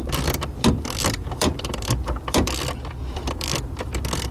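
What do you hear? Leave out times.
Ratchet wrench with a 12 mm socket clicking, and metal tapping, at irregular intervals over a low steady hum, while a steering column mounting bolt is undone under a car's dashboard.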